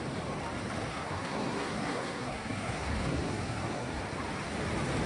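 Surf washing in over the shallows: a steady rush of breaking waves.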